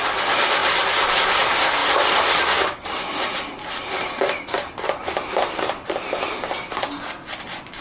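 Silvertip badger shaving brush swirled over lather on a bearded face, a bristly rubbing hiss. It runs continuously for about three and a half seconds, then breaks into softer, separate brush strokes.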